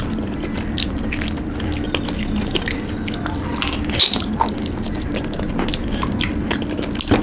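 Close-miked eating of curried meat on the bone by hand: wet chewing, lip smacks and biting at the bone, with many small crackles throughout. One sharp, loud click about four seconds in stands out. A faint steady low hum lies underneath.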